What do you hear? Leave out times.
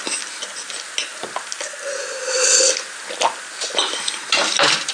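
A person biting and chewing soft, juicy baked buns close to the microphone: many short wet mouth clicks and smacks.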